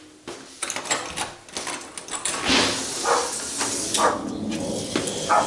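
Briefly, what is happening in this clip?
A hinged wooden door being unlatched and swung open, with clicks and knocks.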